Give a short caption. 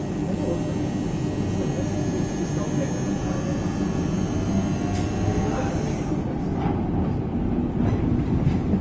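Door warning beeps, two short high tones.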